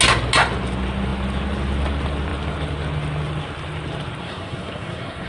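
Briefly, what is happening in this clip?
A spoon knocking and scraping against a wok as a simmering stew is stirred.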